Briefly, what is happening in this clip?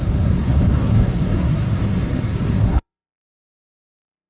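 An old pickup truck drives up and comes to a stop.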